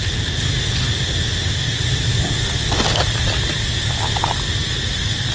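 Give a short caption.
Steady, high-pitched drone of insects, unbroken throughout.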